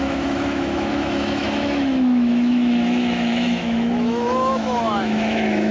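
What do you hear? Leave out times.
Diesel pickup truck engine held at high revs in a steady drone.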